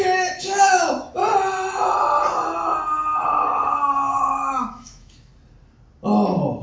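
A human voice making long, held wailing moans without words: a high sustained note that bends down about a second in, then a long lower note that sags at its end. After a pause, two shorter falling groans.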